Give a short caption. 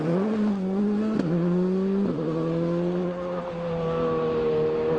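Rally car engines revving hard, the pitch climbing and dropping again and again through gear changes and lifts, as the cars are driven flat out past the camera.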